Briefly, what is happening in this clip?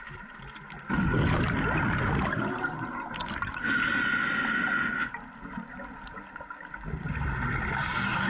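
Scuba diver breathing through a regulator underwater.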